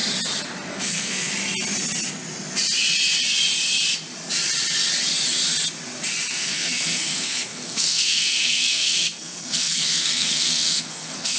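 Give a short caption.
1998 Esatec Turbotec window patching machine running.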